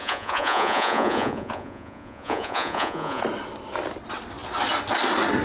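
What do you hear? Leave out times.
A ratchet being worked in runs of rapid clicking, broken by short pauses, as something is being loosened and taken off.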